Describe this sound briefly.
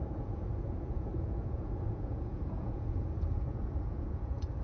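Steady road noise inside a car cruising at freeway speed: a low tyre and engine rumble heard through the cabin.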